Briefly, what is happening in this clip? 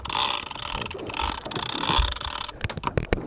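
Conventional big-game fishing reel being cranked, its gears and anti-reverse pawl ratcheting in a steady buzz as line is wound in on a hooked blue shark.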